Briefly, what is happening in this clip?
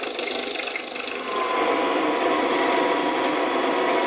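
Small electric grain mill running, grinding a homemade fishing-bait mix, a continuous rough machine noise.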